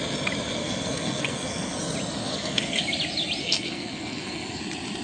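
Portable gas canister stove burning steadily under a cooking pot: an even, low rushing noise.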